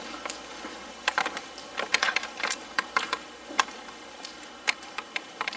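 Scattered light clicks and taps at an irregular pace, clustered around the middle of the stretch.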